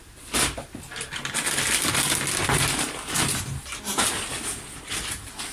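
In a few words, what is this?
handling noise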